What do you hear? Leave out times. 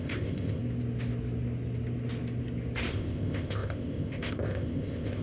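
Unpacking a boxed cabinet fan by hand: scattered rustles, light clicks and knocks of cardboard, foam, a cable and plastic bags being moved, over a steady low hum.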